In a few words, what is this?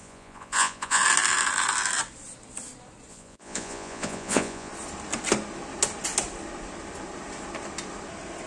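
pen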